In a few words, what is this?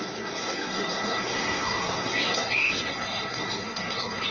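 animal calls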